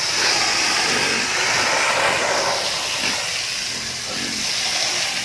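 Steady hiss of water spraying hard from a hose.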